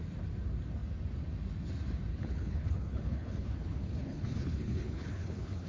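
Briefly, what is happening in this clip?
Freight cars (tank cars, covered hoppers and boxcars) rolling past close by.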